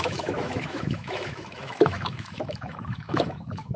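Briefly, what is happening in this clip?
Wind buffeting the microphone and water slapping against the hull of a small outrigger boat, uneven and gusty throughout, with scattered knocks.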